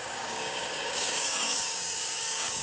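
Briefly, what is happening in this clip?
Belt-driven abrasive cut-off saw running steadily, its wheel grinding through steel bar stock in six short cuts.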